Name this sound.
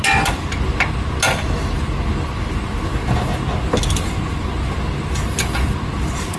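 hand tools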